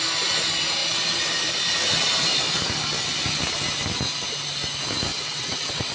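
A steady loud hiss with a low hum under it, and in the middle a run of light taps and scrapes as a brush works PVC solvent cement around the inside of a pipe fitting's socket.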